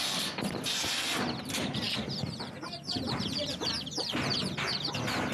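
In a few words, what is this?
chicken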